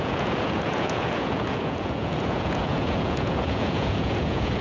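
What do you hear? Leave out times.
Storm wind buffeting the microphone over heavy surf breaking on a sandy beach: a loud, steady rush that swells and eases with the gusts.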